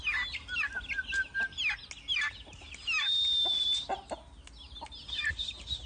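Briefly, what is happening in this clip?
Chickens clucking and calling, with many short, high chirps throughout.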